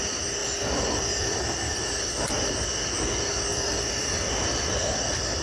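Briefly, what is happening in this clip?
Crickets chirring steadily over a low outdoor rumble, with a few isolated sharp clicks.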